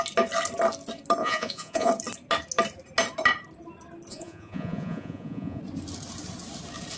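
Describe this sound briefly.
Metal slotted spatula stirring in a kadai, clinking and scraping against the pan in two long bouts of quick ringing strikes.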